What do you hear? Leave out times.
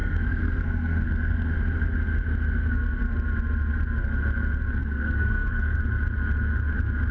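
Snowmobile engine and track running steadily at cruising speed, heard close up from a camera mounted on the sled's hood: a continuous low rumble with a steady high whine over it.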